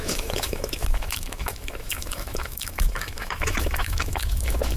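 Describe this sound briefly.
Close-miked mouth sounds of eating luchi (soft deep-fried flatbread) with dum aloo potato curry: a dense run of wet chewing, biting and lip smacks.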